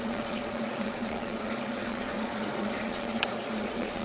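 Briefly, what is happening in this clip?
Small water pump running steadily, with running water over a steady hum.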